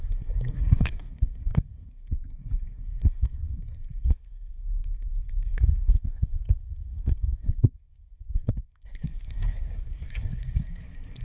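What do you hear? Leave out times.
Muffled water noise recorded by a camera held underwater.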